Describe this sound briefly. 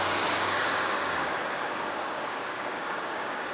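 Trolleybuses passing in street traffic.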